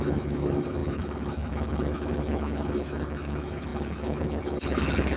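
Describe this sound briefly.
Single-engine light aircraft's piston engine and propeller running steadily in flight, heard inside the cabin along with the rush of air.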